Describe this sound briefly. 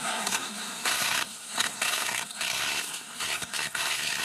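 A few light spritzes of a spray bottle.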